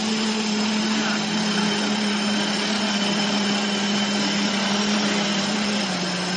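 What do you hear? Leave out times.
Radio-controlled model boat motor whining at a steady pitch over a constant rushing hiss.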